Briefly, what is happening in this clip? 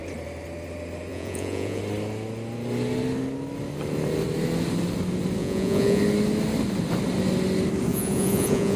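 Yamaha FZ8 inline-four motorcycle engine, heard from the rider's seat.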